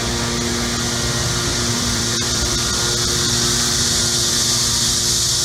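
Steady, high, even hiss of outdoor ambience, growing louder toward the end, over a faint low steady hum.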